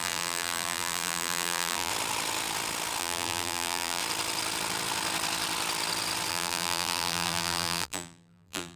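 Electric rotary hammer drill running steadily while it bores into the concrete vault wall through a steel mounting plate. It stops suddenly about seven and a half seconds in, followed by two sharp hammer blows a little over half a second apart, each ringing briefly.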